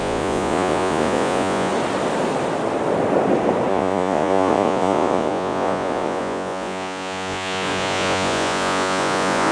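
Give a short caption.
Ocean surf breaking and washing up a beach: a steady rushing that swells and eases a few times.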